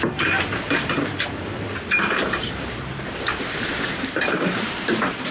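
Irregular knocks, clatter and splashing as a tuna is gaffed and dragged against the side of a fiberglass fishing boat, over the low hum of the idling outboard.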